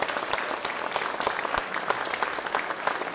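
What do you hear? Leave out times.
Audience applause for a concert band.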